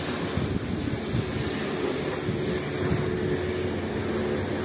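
Steady rushing noise of a self-service car wash in strong wind, with a thin steady machine hum underneath.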